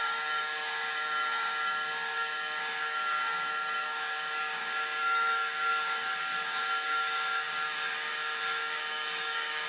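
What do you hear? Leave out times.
Motor and gears of an RC Tamiya King Hauler dump truck's hoist whining steadily as the half-round dump box lowers. The whine cuts off suddenly as the box comes fully down.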